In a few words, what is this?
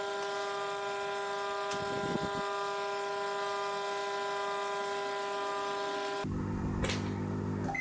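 microwave oven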